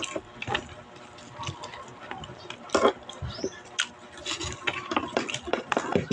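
Eating a cooked mud crab: a fork and spoon clicking and scraping against the plate and the crab's shell at irregular moments, with chewing in between.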